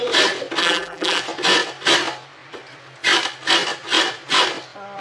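Broccoli being grated on a flat metal hand grater: quick scraping strokes, about two or three a second, with a pause of about a second in the middle.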